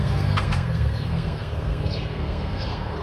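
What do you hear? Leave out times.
Outdoor street ambience: small birds chirping now and then over a steady low background rumble, with an occasional faint click.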